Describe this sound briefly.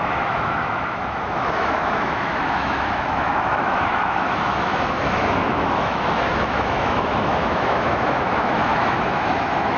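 Steady motorway traffic.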